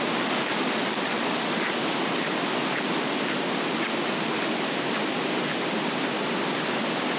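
A mountain creek rushing steadily: an even hiss of flowing water that does not let up.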